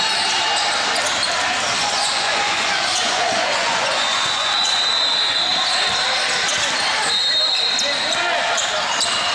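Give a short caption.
Indoor basketball gym ambience in a large sports hall: many voices chattering at once, basketballs bouncing, and high squeaks that come and go.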